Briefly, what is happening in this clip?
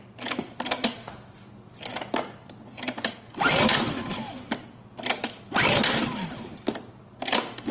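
Honda EU2000i inverter generator being pull-started by its recoil starter.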